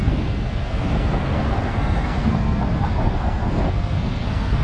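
Wind noise on the microphone over steady city street traffic.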